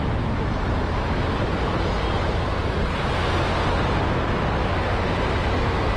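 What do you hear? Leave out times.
Steady low rumble and hiss of a moving vehicle.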